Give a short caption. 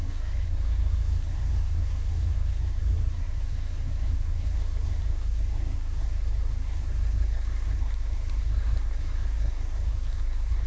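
Steady low rumble of a car's engine and tyres on a wet road, heard from inside the cabin, with a few faint ticks.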